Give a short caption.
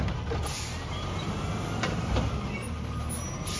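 Front-loader garbage truck's diesel engine running and revving up and down as its hydraulic arm works the bins, with repeated sharp clanks and bangs of metal and plastic.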